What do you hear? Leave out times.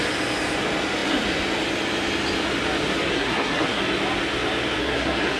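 Radio-controlled model wheel loader working, its drive and hydraulic motors humming steadily.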